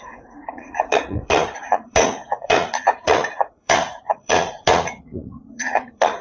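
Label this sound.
metal tapping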